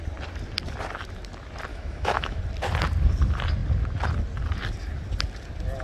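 Footsteps on stone paving, one step about every half second, over a steady low rumble.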